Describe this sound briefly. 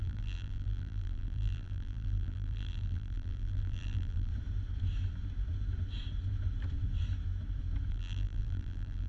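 Steady rush of air and low rumble inside the cockpit of a pedal-powered aircraft in flight.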